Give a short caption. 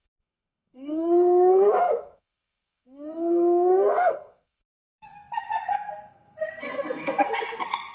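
Spotted hyena vocalising.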